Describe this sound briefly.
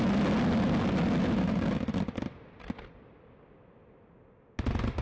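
Daytime fireworks.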